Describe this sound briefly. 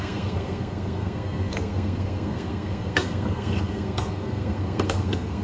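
Spoon stirring thick egusi paste (ground melon seed mixed with water and red oil) in a stainless steel pot, with irregular sharp clinks as it knocks against the side, about a dozen of them. A steady low hum runs underneath.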